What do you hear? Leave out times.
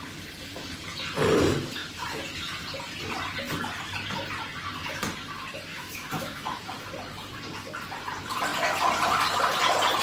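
Tap water running into a bathroom sink to fill a bowl of water.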